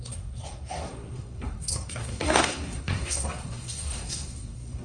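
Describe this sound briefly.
A dog moving about on carpet: soft scuffs and knocks from its paws and body.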